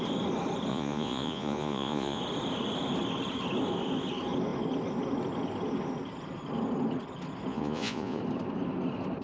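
Rimac Nevera electric hypercar, driven by four electric motors, on the move, heard from inside the cabin: steady road and tyre noise with a high whine that fades out about halfway through. A single sharp click comes near the end.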